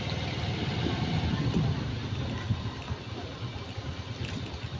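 Small motorcycle engine running steadily at low road speed, a fast low throb that eases slightly in the second half.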